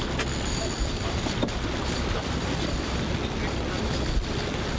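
Fishing boat's engine running steadily, with water rushing along the hull and wind buffeting the microphone.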